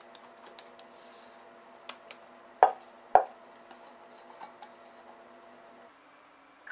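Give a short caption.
Cake batter being scraped out of a mixing bowl into a parchment-lined baking pan: a few sharp clinks and knocks of utensils against the bowl and pan.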